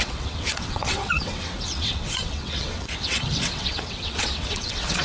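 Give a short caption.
A flat hoof-trimming blade cutting and scraping the horn of a donkey's overgrown hoof, in scattered sharp clicks and scrapes.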